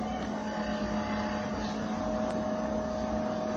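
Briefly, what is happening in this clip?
Room tone: a faint steady low hum over light hiss.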